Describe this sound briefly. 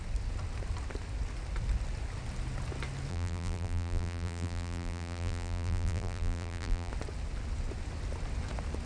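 Heavy rain falling steadily, with many sharp drop ticks from rain striking the plastic bag over the camera, over a low rumble.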